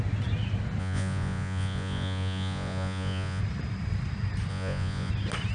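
Golf club striking a ball on the tee: one sharp crack about five and a half seconds in, with a fainter strike about a second in, over steady outdoor background. A thin steady high tone sets in a little before the middle.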